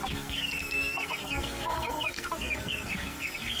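A flock of young chickens (Splash Ameraucana and silkie pullets) cheeping with many short, high peeps. A lower cluck comes about two seconds in.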